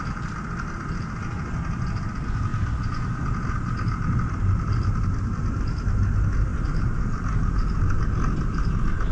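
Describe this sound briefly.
Model train running along the track: a steady low rumble with a steady higher whine above it, getting gradually louder.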